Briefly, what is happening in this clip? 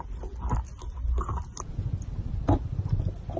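A person biting and chewing dry chalk.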